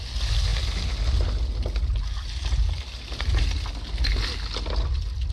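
Boat engine running with a steady low rumble, under the clatter of hard clam shells sliding and knocking together as the trawl net's catch is emptied onto the pile in the hold, with water running off.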